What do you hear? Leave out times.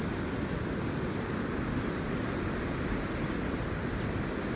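Wind buffeting the microphone outdoors: a steady, low, fluttering rumble.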